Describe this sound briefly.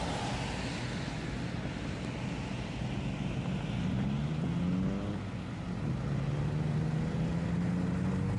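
City street traffic beside a tram line: a steady rumble of cars and trams.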